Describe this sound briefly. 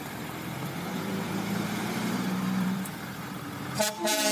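Heavy truck engines running as a slow line of tow trucks and police cars rolls past.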